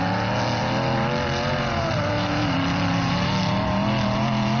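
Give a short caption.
Demolition derby cars' engines revving hard, their pitch rising and falling again and again as the cars drive around the arena.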